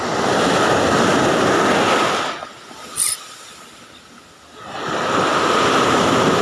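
Sea waves breaking and washing up a sandy beach: two surges of surf, each swelling and fading over two or three seconds, with a short high hiss between them.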